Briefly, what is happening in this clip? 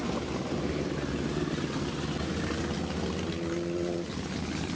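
Several motorcycles ride slowly past one after another, their engines running at low revs and overlapping.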